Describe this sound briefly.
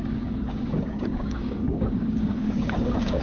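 A boat on open water: a steady low engine hum with a few faint small ticks.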